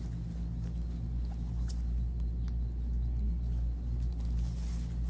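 Steady low droning hum throughout, with a few light rustles and clicks of fabric, plastic wrapping and a plastic hanger being handled.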